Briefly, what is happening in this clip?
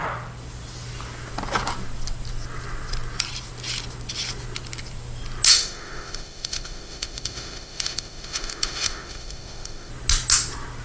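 Lego Technic gearbox worked by hand: about nine sharp plastic clicks spread through as the selector on top is pushed and snaps into place, with faint rattling of plastic gears turning in between.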